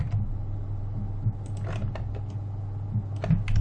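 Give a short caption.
Irregular clicks of a computer keyboard and mouse as the software is worked, over a steady low hum.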